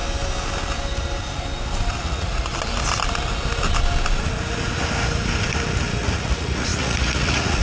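Gale-force wind buffeting the microphone as a deep, steady rumble, with waves slapping and spraying against a sea kayak's bow. A few sharp slaps come about three seconds in, and the noise swells briefly about four seconds in.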